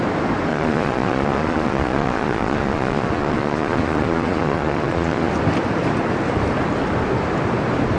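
Steady rushing of whitewater rapids on a river, an even roar of moving water.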